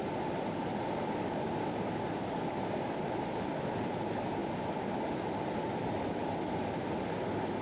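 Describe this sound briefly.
The Mastallone river's water rushing steadily: an even, unbroken rush that is fullest in the lower-middle tones.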